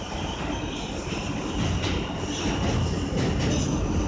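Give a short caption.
R160 subway train pulling out and accelerating into a tunnel. Its propulsion whine steps up in pitch over steady wheel rumble and clacking rail joints, and the running gets louder as it gathers speed.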